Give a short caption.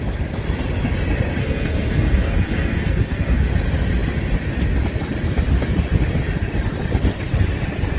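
Diesel freight locomotive's multi-chime air horn sounding four blasts, long, long, short, long, the grade-crossing signal, over the low rumble of the approaching engines. After the last blast the locomotives and a long string of covered hopper cars roll past with a steady rumble and wheel clatter.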